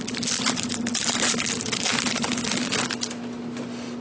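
Foil wrapper of a 2018 Topps Chrome baseball card pack crinkling and crackling as it is torn open by hand, dying away about three seconds in.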